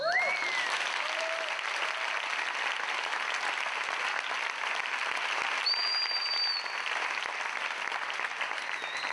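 Audience applauding, with a few whoops at the start and one high held whistle about five and a half seconds in. The applause dies away near the end.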